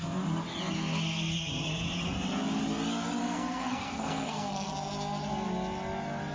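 Drag-racing car launching off the line and accelerating hard, with tyre squeal early on; the engine revs climb, drop at an upshift about four seconds in, then climb again.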